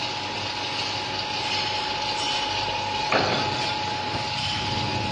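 Metal lathe running while cutting an Acme thread on a shaft: a steady machine noise with a constant whine over it, and one sharp click a little over three seconds in.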